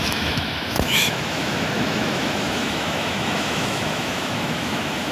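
Two sharp clicks about a second apart, close to the microphone, then a steady low hiss.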